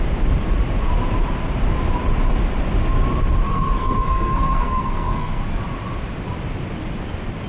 R. Direita, Angra do Heroísmo, Portugal - Vento na rua
O vento na rua